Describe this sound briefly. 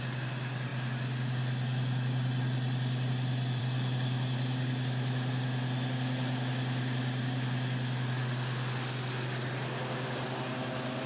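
A 24-inch flour mill (atta chakki) driven by a 10 hp motor, running steadily while grinding grain, with a strong low hum.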